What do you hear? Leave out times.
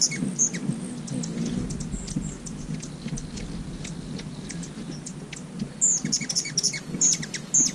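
Hummingbirds chirping.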